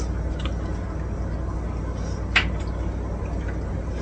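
Butter melting in an enamelled cast-iron pot, faintly crackling over a steady low hum, with one sharp click about two and a half seconds in.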